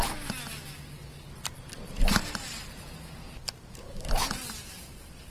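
Fishing reel being cranked in three short spurts about two seconds apart, each a scraping whir, with a few sharp clicks between them as the rod is worked.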